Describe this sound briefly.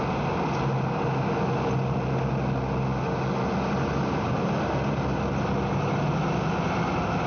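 Diesel engines of DB class 217 diesel-hydraulic locomotives running steadily as they haul a freight train past, a constant low engine hum with no pauses.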